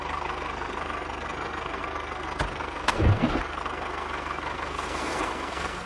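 Tractor engine running with a steady low chug, and a brief louder sound a little past two and a half seconds in.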